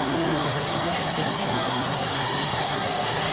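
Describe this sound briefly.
Steady, unbroken rushing noise of jet engines from aircraft flying low, an Airbus A330 MRTT tanker with Dassault Rafale fighters alongside.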